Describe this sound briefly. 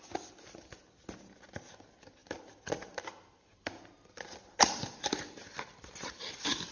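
Cardboard box and paper leaflets being handled by hand: irregular scraping, rustling and crinkling of card and paper as the box is searched and papers are pulled out.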